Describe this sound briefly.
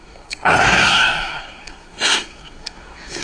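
A man slurping hot, spicy seafood ramen broth from a metal ladle: a run of breathy sucking slurps.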